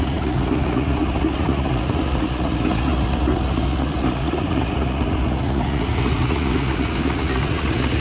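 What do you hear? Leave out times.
Heavy diesel engines of an excavator and a John Deere tractor running, a steady low rumble.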